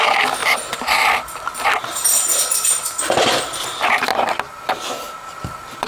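Dogs waiting to be fed, making short vocal sounds again and again, mixed with knocks and rustling from the camera being handled and set down close to the microphone.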